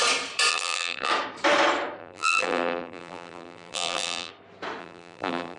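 A metal cooking pot struck with a spoon, a quick string of sharp clangs that each ring briefly. The hits thin out to a few spaced knocks in the second half.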